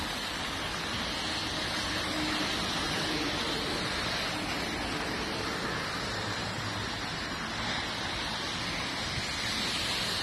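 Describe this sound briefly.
Steady rushing hiss of city traffic on rain-soaked streets, with car and bus tyres on wet asphalt mixed with rain.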